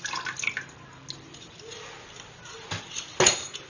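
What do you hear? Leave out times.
Lemon being squeezed with a hand-held metal lemon press over a jug of brine: scattered clicks and taps from the press, with juice dripping into the liquid.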